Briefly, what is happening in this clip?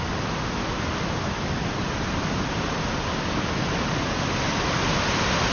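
Waterfall rushing with a steady, even roar of falling water.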